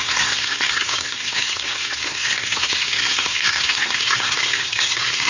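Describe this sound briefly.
Turkey pieces frying in hot oil in a stainless steel pan: a steady sizzle with constant fine crackling of the spattering oil.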